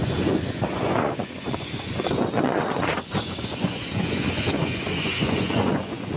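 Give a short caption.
Daihatsu Gran Max pickup running with a homemade 'suos' whistle fitted in its exhaust, giving a high jet-like whistle over the engine's rumble. The level rises and dips as the engine is worked.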